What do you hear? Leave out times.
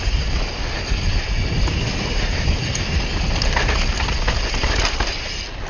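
Downhill mountain bike descending a dirt trail at speed: a continuous rumble of tyres on dirt and the bike rattling, with scattered clicks, under heavy wind on the microphone.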